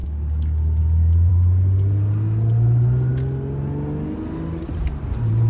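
Lexus SC300's 2JZ-GE straight-six engine accelerating under load, heard from inside the cabin: the engine note climbs steadily for about four seconds, dips briefly just before the fifth second as the driver shifts up, then pulls again at lower revs.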